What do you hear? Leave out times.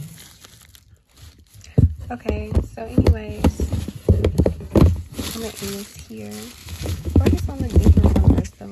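Spice jars knocking and clattering against each other, with bubble wrap crinkling, as a hand digs through a box of them in several bursts. A voice murmurs briefly in between.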